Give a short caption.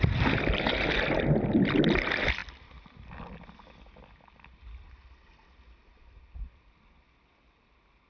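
Whitewater rushing steadily around a kayak.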